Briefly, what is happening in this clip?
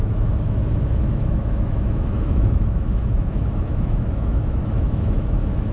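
Steady road and engine noise of a moving vehicle, heard from inside the cab: a constant low rumble with no breaks.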